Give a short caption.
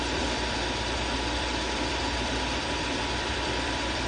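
Tenlog Hands 2 3D printer running a print.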